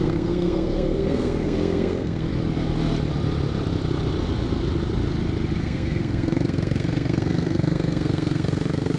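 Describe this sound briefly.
Can-Am Renegade 1000 XXC ATV's V-twin engine running steadily on the trail.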